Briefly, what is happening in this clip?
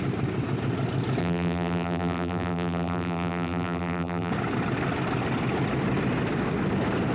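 British Rail Class 50 diesel locomotive working steadily with a low engine hum as it hauls a train of coaches past and away, with rail noise from the coaches.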